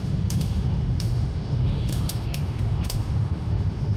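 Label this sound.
shuttlecock kicks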